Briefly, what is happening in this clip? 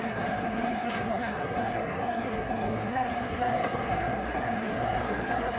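A train running, with a steady hum and whine over even running noise and a couple of faint clicks.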